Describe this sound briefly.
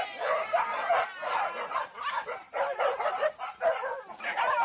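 A pack of hunting dogs barking and yelping almost without pause.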